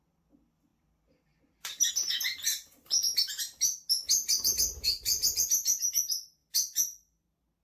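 Peach-faced lovebirds chattering in rapid, high-pitched chirps. The chirping starts about two seconds in, runs on densely, and ends with a short last burst near the end.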